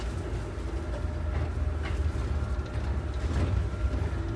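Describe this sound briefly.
Bus heard from inside while it moves: a steady low rumble of engine and road noise, with faint steady whining tones over it and a few light rattles.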